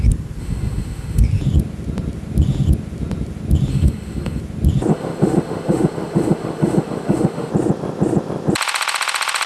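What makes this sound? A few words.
sound effect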